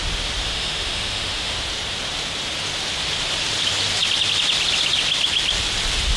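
Steady outdoor hiss of wind in the trees, with a low rumble of wind on the microphone. About three and a half seconds in, a songbird gives a quick trill of about fifteen notes lasting about two seconds.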